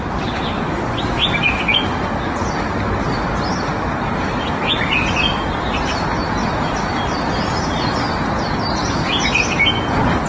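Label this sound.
bird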